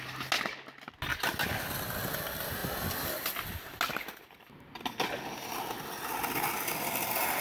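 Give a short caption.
Skateboard wheels rolling on rough asphalt, broken by many sharp wooden clacks of tail pops, landings and boards slapping the pavement on bails.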